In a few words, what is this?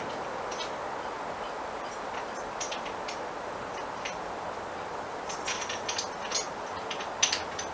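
hand tools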